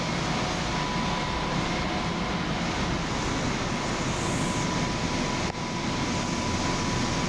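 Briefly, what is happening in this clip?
Steady noise of a Long Island Rail Road electric train standing at an underground platform: a constant hum and rush from its running equipment, with a faint steady whine over it.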